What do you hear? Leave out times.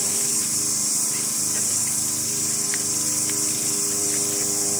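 A deer crunching corn kernels off a cob held in a hand, with many small crunches. A steady high-pitched hiss runs underneath and is louder than the crunching, and a generator hum comes and goes.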